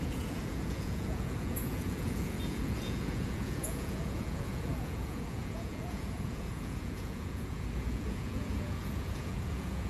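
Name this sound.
passenger train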